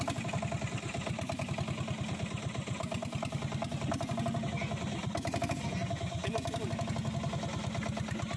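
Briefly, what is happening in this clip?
Small engine of a motorized wooden boat running steadily, freshly started, with rapid, even firing beats.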